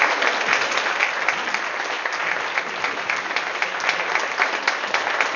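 An audience applauding, the clapping loudest at first and settling to a steady level.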